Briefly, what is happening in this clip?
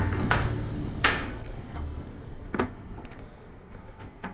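Refrigerant charging hoses and a brass manifold gauge set being handled on a table: scattered clicks and light knocks of the fittings.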